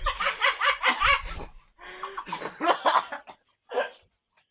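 A small group laughing loudly in quick, repeated ha-ha pulses, dying down toward the end. Two short low thuds come near the start and about a second in.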